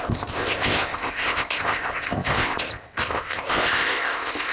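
A large cardboard box being pulled and torn open, with the cardboard rustling and scraping in a series of rough bursts and one sharp click a little after three seconds.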